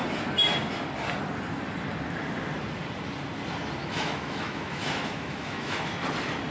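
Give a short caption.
Steady mechanical rumble of heavy port machinery, with scattered metallic clanks and knocks.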